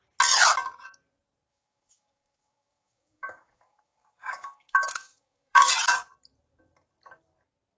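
Steel spatula scraping and clinking against a steel wok and a steel plate as cooked spinach is scooped out, in about six separate strokes with a metallic ring; the loudest come about half a second in and about six seconds in.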